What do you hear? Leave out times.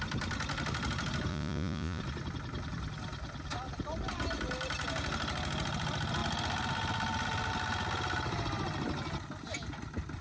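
Single-cylinder diesel engine of a Kubota two-wheel walking tractor.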